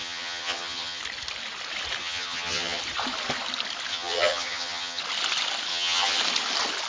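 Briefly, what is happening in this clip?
Water trickling and splashing.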